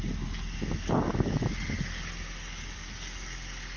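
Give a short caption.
Ford Fiesta ST's 2.0-litre four-cylinder engine idling steadily.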